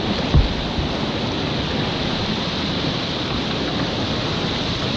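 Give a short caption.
Whitewater river rapids rushing and splashing around a kayak, heard close from the boat.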